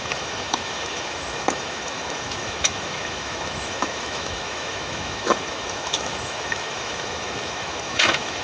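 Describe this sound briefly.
Scattered light clicks and taps from hands handling a stock carton and a tablespoon.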